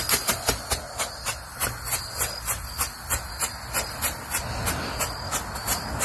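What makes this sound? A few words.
strobe firework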